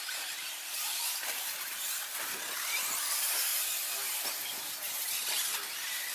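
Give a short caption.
Several electric radio-controlled short course trucks racing on dirt: a high-pitched motor whine that rises and falls with the throttle, with tyres scrabbling on the loose surface.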